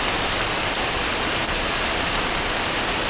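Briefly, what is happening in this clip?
Heavy rain falling steadily: a dense, even hiss of drops on hard, wet surfaces, with a few sharper drop taps.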